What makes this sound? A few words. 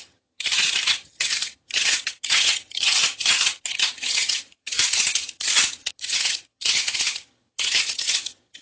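clay cracking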